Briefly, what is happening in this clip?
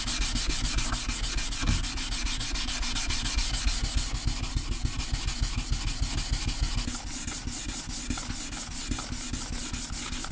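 A steel knife blade being sanded with a cylindrical sanding tool.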